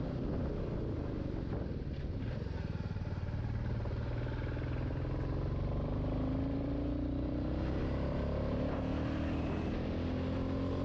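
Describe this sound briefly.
Royal Enfield Classic 350's single-cylinder engine running under way.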